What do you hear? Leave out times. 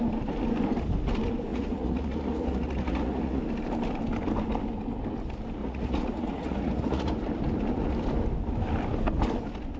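Forme electric mountain bike ridden over a rough trail: wind rushes on the microphone, with a steady run of knocks and rattles from the bike and its tyres on the ground.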